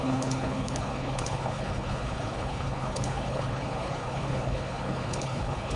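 A handful of sharp computer mouse clicks, spaced unevenly, over a low steady hum.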